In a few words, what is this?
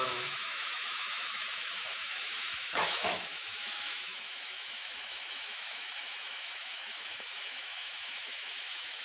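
sizzling food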